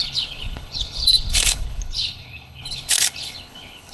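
Camera shutter clicks, four of them about a second and a half apart, over outdoor ambience with birds chirping faintly.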